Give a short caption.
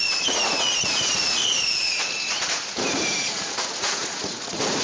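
Aerial fireworks going off overhead: dense cracks and pops under a rapid run of short, falling whistles.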